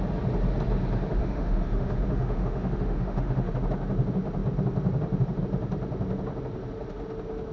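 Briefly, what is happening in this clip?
Rotating brushes and cloth curtains of a drive-through car wash scrubbing over a car, heard from inside the cabin as a steady low rumble with a constant machine hum.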